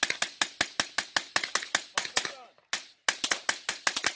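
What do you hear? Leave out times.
Two suppressed AR-style rifles fired rapidly side by side.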